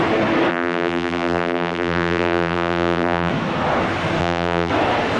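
Boeing 737-800's CFM56-7B jet engines at takeoff thrust as the airliner rotates and lifts off: loud, steady jet noise with a steady mid-pitched tone running through it.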